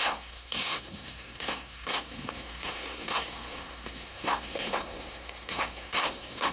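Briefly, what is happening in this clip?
Food sizzling in a frying pan while a utensil stirs it.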